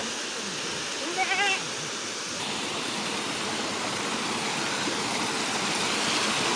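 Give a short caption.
Small mountain waterfall and stream rushing steadily.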